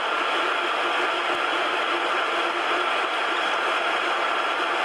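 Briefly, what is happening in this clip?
Steady hum and hiss of a jet airliner's cabin with the engines running, with a faint steady whine.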